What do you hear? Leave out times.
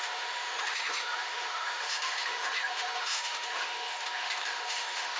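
Floor-cleaning sounds: a mop working the floor and tables being wiped, with scattered knocks and clatters of the mop handle and furniture, over a steady electrical hum.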